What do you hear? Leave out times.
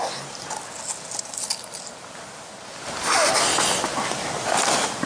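Crunchy snack chips chewed close to clip-on microphones.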